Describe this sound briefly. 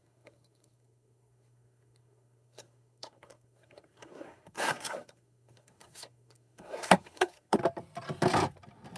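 Cardstock being handled and cut on a sliding-blade paper trimmer: scattered paper rustling and scraping.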